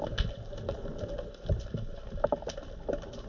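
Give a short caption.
Underwater sound through a camera housing.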